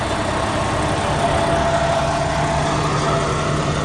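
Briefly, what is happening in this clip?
Cat 657E scraper's diesel engine running steadily.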